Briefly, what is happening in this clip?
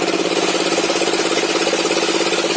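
Engine-driven circular saw on a homemade sawmill table running while an old mahogany beam is fed through the blade.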